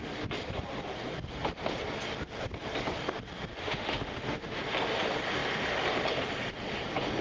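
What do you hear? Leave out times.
A Kumamoto Electric Railway 5000 series electric railcar running, heard from inside the car.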